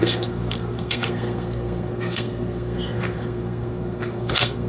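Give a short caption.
A spatula scraping banana bread batter into a foil-lined loaf pan: faint scrapes and a few short taps.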